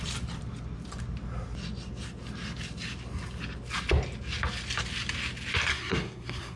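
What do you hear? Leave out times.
Fillet knife slicing and scraping through a red grouper on a plastic cutting board while filleting and skinning it, with a few sharp knocks of knife and fish against the board.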